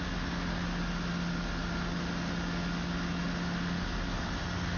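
Pegasus XL-SE flexwing microlight's two-stroke engine and propeller running steadily in flight, one constant engine tone under a loud rush of air noise.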